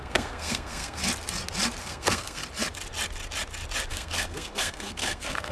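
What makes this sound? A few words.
bow saw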